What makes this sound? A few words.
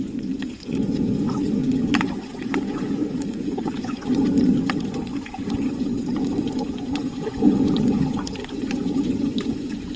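underwater water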